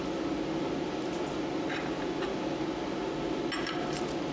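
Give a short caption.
Aluminum foil crinkling and a metal clamp clicking as they are handled, a few short crisp sounds spread out, over a steady machine hum.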